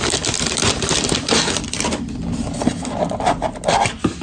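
A bag being rummaged through and a wrapped item handled, with dense rustling and small clicks for about two seconds, then quieter, scattered rustles and a few sharp ticks.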